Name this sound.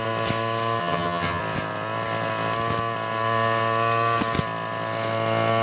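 brush cutter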